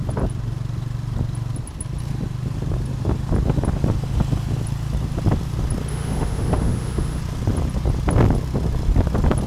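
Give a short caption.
Tuk-tuk under way: the towing motorcycle's small engine runs with a steady low hum, under repeated bursts of wind buffeting on the microphone.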